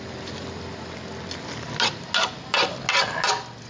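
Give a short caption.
Long metal spatula scraping and clanking against an aluminium wok as whole eels in a chilli and herb mixture are stirred. The strokes are irregular.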